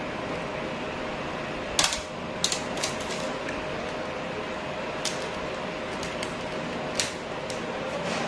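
Scattered small clicks and taps from handling an LED string light and its test needles, about ten in all and the loudest two about one and a half and six and a half seconds in. They sit over a steady hiss with a faint steady tone underneath.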